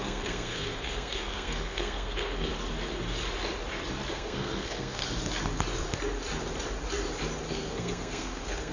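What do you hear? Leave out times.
A cow being milked by hand, milk squirting into a steel pail in a steady, even rhythm of alternating strokes.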